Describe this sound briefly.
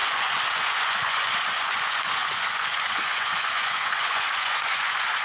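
Wild spiny amaranth leaves sizzling as they stir-fry in a pan over a wood fire.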